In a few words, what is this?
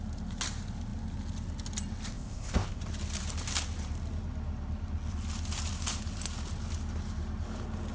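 telehandler engine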